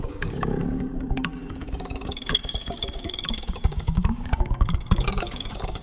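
Daxophone sounds: low, sliding, creaky tones over a dense scratchy crackle of rapid clicks. A thin high whistle runs through the middle for about two seconds.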